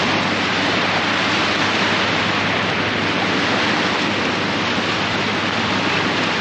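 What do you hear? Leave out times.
Steady hiss of surf washing on a sandy beach, swelling and easing slightly.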